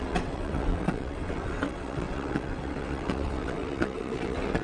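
Wheels of a 1925 passenger car rolling along the track: a steady low rumble broken by sharp clicks about every half second to a second, the clickety-clack of the wheels crossing rail joints.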